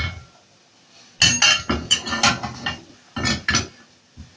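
Metal kitchen utensils clinking and knocking against a stovetop grill pan: a quick run of sharp clatters from about one and a half seconds in, then two more near the end.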